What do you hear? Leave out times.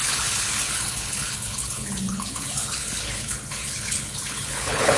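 Water trickling and splashing off a wet baby monkey, held in cupped hands, into a small plastic tub below, with hand-washing rubs and dripping.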